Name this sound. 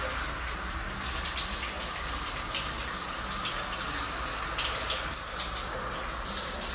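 running water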